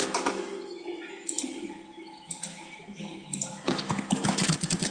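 Computer keyboard keystrokes and mouse clicks: a few clicks at the start, then a quick run of clicks from about four seconds in to near the end, over a faint steady hum.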